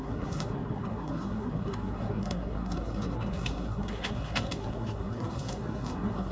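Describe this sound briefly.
Steady low hum inside a Hokuriku Shinkansen carriage standing at the platform, with a few faint clicks.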